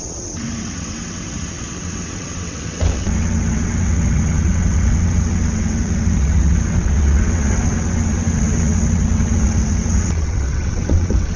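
4x4 jeep engine running at steady revs. It gets louder about two and a half seconds in and drops back near the end, with a couple of short knocks.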